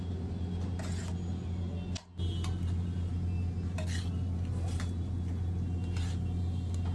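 Metal spatulas scraping and clacking on a large iron tawa, in irregular strokes about once a second, over a loud steady low kitchen hum. The sound drops out briefly about two seconds in.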